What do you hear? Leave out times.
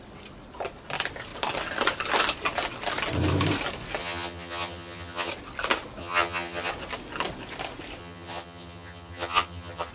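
A group of raccoons chewing dry food.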